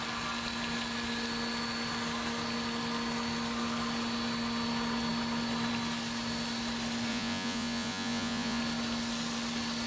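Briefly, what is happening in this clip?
Five-axis CNC machine running a cut: a steady machining noise with several steady whining tones over a hiss.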